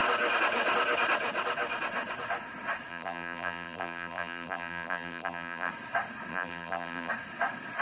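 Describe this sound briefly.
Digitrains sound decoder in a Hornby A4 Kingfisher model locomotive, playing steam sounds through its small speaker.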